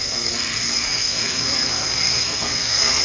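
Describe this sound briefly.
Align T-Rex 600 radio-controlled model helicopter in flight: a steady high-pitched whine with rotor noise that grows louder and fades a few times as it flies around.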